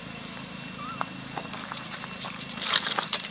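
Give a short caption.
Footsteps crunching on dry leaves and gravel.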